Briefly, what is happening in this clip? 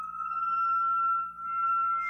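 High, steady metal squeal from the steel sections of a telescoping telecom mast sliding as the tower is extended.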